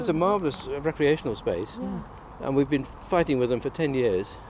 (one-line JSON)
{"title": "Efford Walk Two: Unity park - Unity park", "date": "2010-09-24 17:14:00", "latitude": "50.39", "longitude": "-4.11", "altitude": "99", "timezone": "Europe/London"}